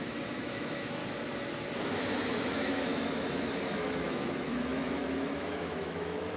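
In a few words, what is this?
motorcycle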